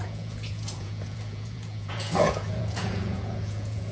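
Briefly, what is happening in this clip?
XL pit bull puppies whimpering.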